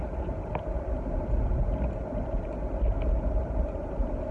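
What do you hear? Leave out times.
Steady low rumble of a running car heard from inside its cabin, with a constant hum over it and a couple of faint ticks.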